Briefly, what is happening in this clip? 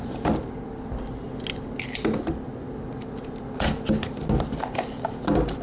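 Hands opening a sealed trading card pack box: scattered clicks, taps and scrapes as a cutter works the packaging and the cards are slid out, with several louder knocks along the way.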